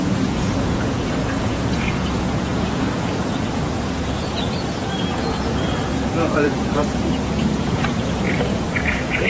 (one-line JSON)
{"title": "Kirchstraße, Teupitz, Deutschland - Seebrücke Teupitz", "date": "2019-05-05 18:30:00", "description": "Seebrücke Teupitz Zoom H4n / ProTools", "latitude": "52.14", "longitude": "13.61", "altitude": "40", "timezone": "Europe/Berlin"}